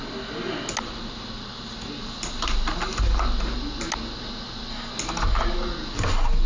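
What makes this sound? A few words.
computer keyboard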